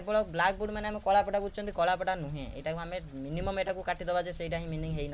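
A man's voice talking steadily at a low, even pitch: speech only.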